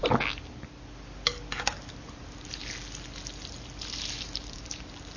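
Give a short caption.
Instant ramen noodles lifted out of broth and falling back into a ceramic bowl: soft wet splashes and broth dripping.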